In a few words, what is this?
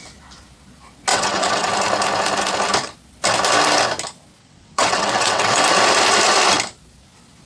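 sewing machine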